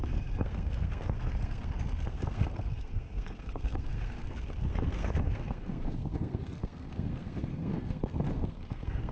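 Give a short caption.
Downhill mountain bike rolling fast down a dirt trail: wind rushing over the microphone, with the tyres on loose dirt and the bike's chain and parts rattling and knocking over bumps throughout.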